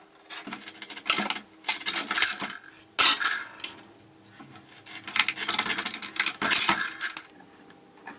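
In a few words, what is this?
metal tools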